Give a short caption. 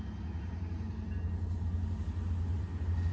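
Locomotive air horn sounding a horn salute: several short blasts.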